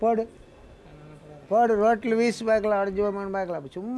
Fisherman Colony, Mahabalipuram, Tamil Nadu, Inde - Mamallapuram - Le vendeur de flûtes
Mamallapuram - Le vendeur de flûtes